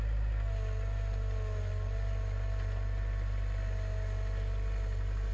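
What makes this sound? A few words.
engine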